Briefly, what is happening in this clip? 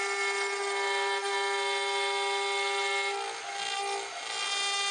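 The 1.5 kW spindle of a CNC router runs at high speed while its bit cuts shallow curved grooves into a fibreboard sheet. It makes a loud, steady high-pitched whine with many overtones.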